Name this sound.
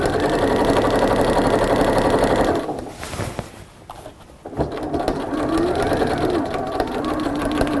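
sewing machine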